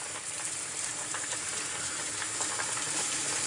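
Quail skin frying in a nonstick pan: a steady sizzle that grows louder as the skin heats.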